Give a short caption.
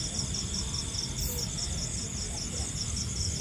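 Night insect chorus: crickets chirring in a steady, rapid, even high-pitched pulse.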